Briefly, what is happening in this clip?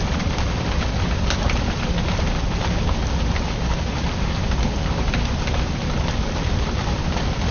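Steady rain falling during a thunderstorm: an even hiss with scattered drop ticks over a constant low rumble.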